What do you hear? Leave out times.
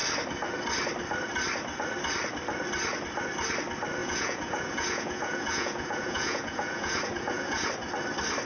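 Small vertical bottle-frame stationary steam engine, 3-inch bore by 4-inch stroke, running steadily.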